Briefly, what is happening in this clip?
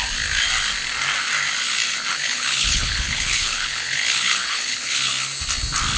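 Handheld battery-powered milk frother buzzing steadily as its whisk spins inside a small plastic bottle, mixing e-liquid.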